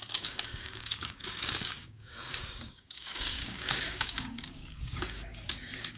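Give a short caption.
Irregular small clicks and rubbery scrapes as a tire-plug insertion tool is worked back out of the puncture in a car tire's tread, leaving the plug in place. A low steady rumble runs underneath.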